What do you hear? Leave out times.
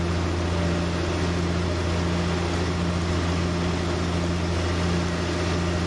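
Large Hata Iron Works sawmill band saw running steadily while its blade cuts lengthwise through a big log. It makes a loud, even machine drone with a deep hum.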